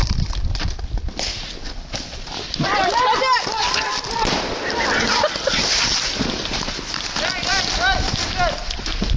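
Voices calling out during an airsoft skirmish, with a few sharp clicks and pops of airsoft guns firing, the loudest snap about halfway through.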